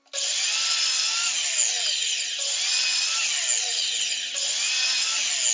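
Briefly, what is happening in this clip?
Electric compound miter saw running and cutting through hardwood strips (maple, cherry and walnut) to make diamond-shaped blocks.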